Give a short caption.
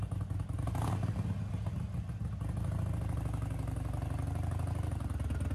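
Harley-Davidson Iron 883's air-cooled V-twin idling steadily, just started and left running to warm up after months unused.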